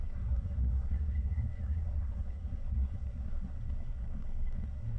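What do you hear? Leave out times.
A car driving on snow-covered roads: a steady low rumble of engine, tyres and road noise.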